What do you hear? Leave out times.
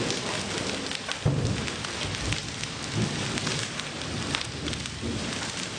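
Hailstones mixed with rain pelting a wet paved surface, a dense steady patter of small hits.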